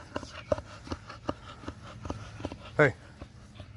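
Two American Bully dogs nosing at each other: a scatter of short, soft clicks and sniffs. A man's sharp 'hey' about three seconds in is the loudest sound.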